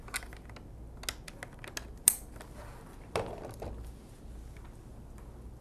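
Plastic desk phone and its cables being handled: scattered light clicks and taps, a sharp click about two seconds in, and a duller knock about a second later as the phone is set down on the desk.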